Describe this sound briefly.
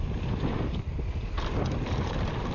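Wind buffeting the microphone during a mountain-bike descent, with the steady rumble of the ride and frequent short knocks and rattles from the bike on the rough trail.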